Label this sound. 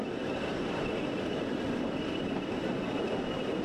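diesel locomotive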